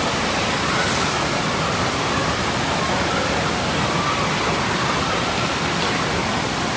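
Steady rushing of water flowing along an indoor water-ride channel, an even wash of noise with no breaks.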